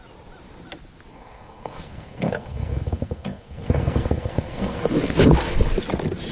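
Gear-handling noise in a fishing kayak: small clicks and rustles, then a run of knocks and bumps on the hull, loudest a single thump about five and a half seconds in, as a fishing rod is picked up.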